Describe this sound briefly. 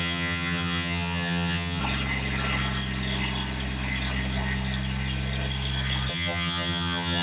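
Tractor engine running steadily at a constant speed.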